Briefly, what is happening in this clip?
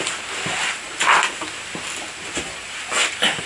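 Handling noises as a plastic-cased diverter unit is picked up: brief rustles and light knocks.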